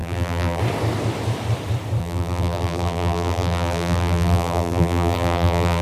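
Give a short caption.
Sea waves breaking and washing on the shore in a continuous rushing surf, with wind buffeting the microphone in a flickering low rumble.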